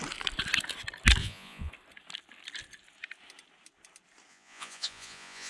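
Camera knocking and scraping against the ice walls of an ice-fishing hole: a cluster of clicks and dull thumps, the loudest just under one and a half seconds in. Then only scattered faint ticks and crackles.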